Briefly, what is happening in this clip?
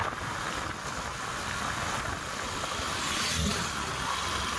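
Steady vehicle running with a wind-like rushing noise, and scattered sharp clicks and bumps throughout.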